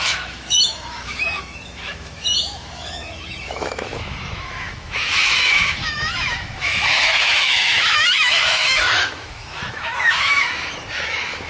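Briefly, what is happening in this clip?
Birds calling.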